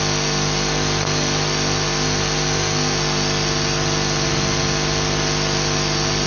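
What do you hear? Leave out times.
Steady electrical hum over a constant hiss.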